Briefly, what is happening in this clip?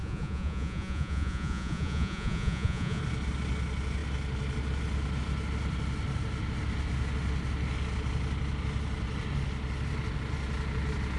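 Passenger ferry boat's engine running steadily, heard from inside the passenger cabin.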